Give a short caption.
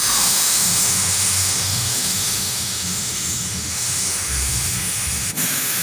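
High-pressure water jet spraying a heavily rusted old gun to strip the rust.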